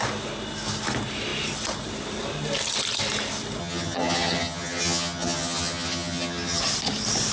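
Hand mixing and kneading freshly watered chapati dough in a steel bowl: soft squishing and rustling of damp flour with scattered light taps, and one sharper knock about four seconds in.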